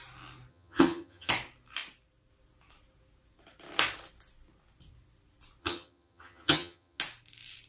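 Toy cars cracking and snapping under a high heel, about eight sharp cracks at irregular intervals, with some brief scraping between them.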